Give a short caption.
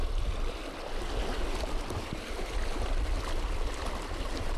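River current rushing and splashing around a wading angler's legs.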